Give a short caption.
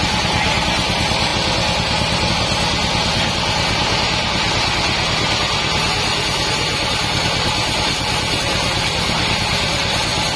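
Assembled bandsaw mill running steadily, its band blade sawing through a plank of salam wood.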